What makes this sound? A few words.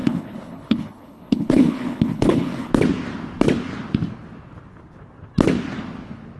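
fireworks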